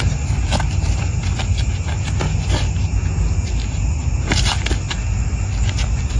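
Scattered short scuffs and taps of feet moving on asphalt during a sparring bout, over a steady low rumble, with crickets chirping faintly.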